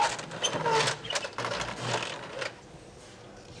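Roller shutter being handled, its slats rattling and knocking in a quick mechanical clatter with a few squeaks, dying down to a quieter background about two-thirds of the way in.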